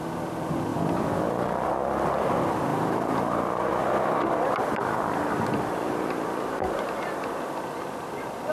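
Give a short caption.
Open-air soccer-field ambience: scattered distant voices and shouts, with several sharp thuds of a soccer ball being kicked.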